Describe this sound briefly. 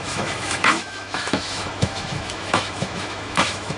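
Cardboard box and paper inserts of a tempered-glass screen protector being opened and handled by hand: irregular sharp taps, clicks and scrapes of card.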